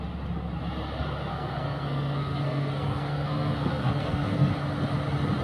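Caterpillar hydraulic excavator's diesel engine running under load as it lifts and swings a full bucket of earth, a steady engine drone whose note strengthens about a second in.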